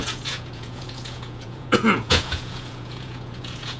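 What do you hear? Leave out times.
Plastic water bottle having its cap twisted off and being handled, giving a few sharp clicks and crinkles.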